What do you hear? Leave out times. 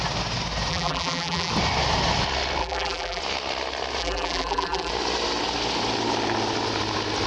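Mi-8 military helicopter flying past, its rotor and twin turbine engines making a loud, steady noise.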